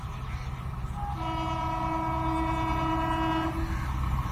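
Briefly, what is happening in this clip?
Diesel-electric multiple unit (DEMU) train approaching, its low engine rumble growing steadily louder.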